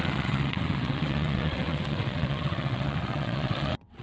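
Motorcycle engines running as motorbikes ride past close by. The sound cuts off abruptly about three and a half seconds in, and another engine comes up again and grows louder.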